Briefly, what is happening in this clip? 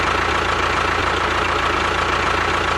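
A motor running steadily, with a rough rattly texture and a steady high whine.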